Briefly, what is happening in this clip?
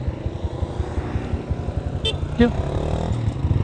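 Honda motorcycle engine running at low revs with a choppy pulse.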